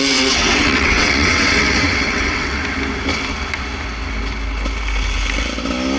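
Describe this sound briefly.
Beta RR 300 single-cylinder two-stroke enduro bike with a full FMF exhaust, ridden on snow. The engine revs up in sharp throttle bursts and drops back between them.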